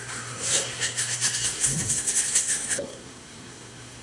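Manual toothbrush scrubbing teeth in rapid back-and-forth strokes, the bristles wet but without toothpaste; the brushing cuts off abruptly about three seconds in.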